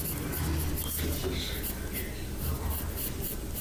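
Pencil lead scratching on paper in a run of short sketching strokes.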